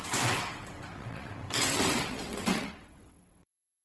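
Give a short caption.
Blue plastic crates sliding and clattering on a pedal-operated pipe-frame rack, with the metal linkage rattling and several sharp knocks. The crate is lifted when the pedal is pressed and swung forward when it is released.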